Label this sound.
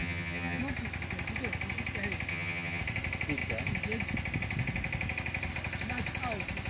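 engine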